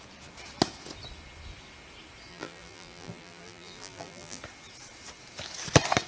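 A few sharp knocks and taps: a loud one about a second in, lighter ones in the middle, and a quick cluster near the end.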